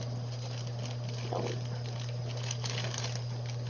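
Plastic zip-top bag filled with water crinkling and rustling faintly as it is handled, with a few light clicks near the middle, over a steady low hum.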